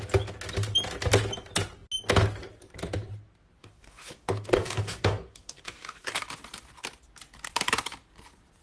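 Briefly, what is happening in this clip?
Alécia Davies A5 manual die-cutting and embossing machine being hand-cranked, its rollers pressing a cutting die through printed paper: a steady low rumble with repeated clicks and knocks. Further clicks and knocks follow as the plates and die are handled after the pass.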